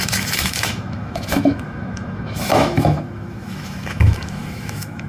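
Handling noise: a few separate sharp taps and knocks as foil trading card packs and a cardboard box are moved about and set down on a wooden tabletop, the loudest knock about two and a half seconds in and a duller thump a little after four seconds.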